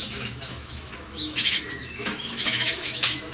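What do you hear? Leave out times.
Great tits fluttering on and off a wire seed feeder.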